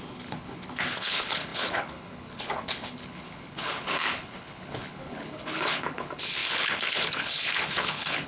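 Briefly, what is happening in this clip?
Paper rustling in several bursts as the pages of a spiral-bound notebook are turned and the notebook is flipped over and laid flat.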